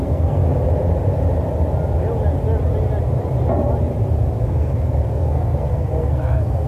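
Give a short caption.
Dirt late model race cars' V8 engines running off the pace as the field circles under caution, a steady low rumble with no hard revving.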